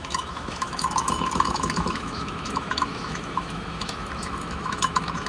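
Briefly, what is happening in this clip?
Black & Decker Spacemaker drip coffee maker brewing: coffee dripping and trickling from the brew basket into the glass carafe.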